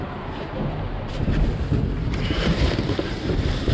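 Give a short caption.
Muffled rustling and handling noise as a person climbs into a steel dumpster.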